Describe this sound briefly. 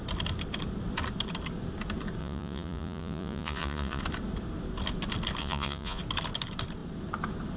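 Typing on a computer keyboard: irregular runs of keystrokes with short pauses between them, over a low steady hum.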